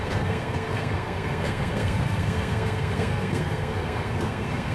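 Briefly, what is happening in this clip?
Express train with LHB coaches running at speed, heard through an open coach doorway: a steady rumble of wheels on rail with irregular sharp clicks over rail joints, while another train runs close alongside on the next track.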